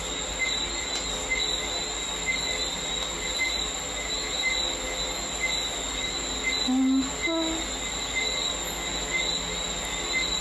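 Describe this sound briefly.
Crickets chirping steadily in the background.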